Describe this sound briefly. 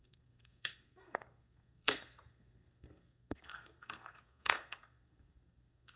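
Small plastic clicks, knocks and brief scraping rustles from a mechanical pencil being handled and set down on a wooden desk, mixed with handling noise on the phone's microphone.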